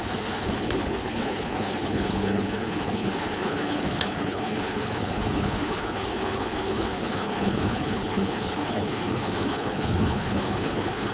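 Hot air rework station blowing steadily onto a QFN64 chip to reflow its solder, a continuous fan-driven rush of air. A few short clicks come about half a second in, and a sharper one a little before the middle.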